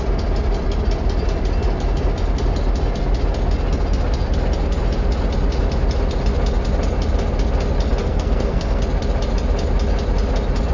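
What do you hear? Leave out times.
Passenger train's engines running close by: a steady, loud low rumble with a held hum that does not change.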